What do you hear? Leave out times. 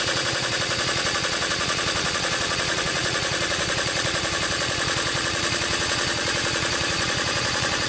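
A body-straightening rig's pump runs loudly with a fast, steady chatter as it pulls out the crumpled rear of a car body.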